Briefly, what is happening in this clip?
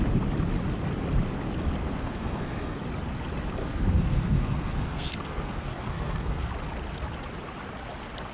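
Steady rainfall.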